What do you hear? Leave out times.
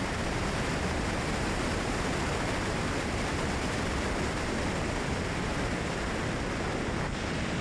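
Rushing wind noise from airflow over an onboard camera on a radio-controlled sailplane in flight. It is steady.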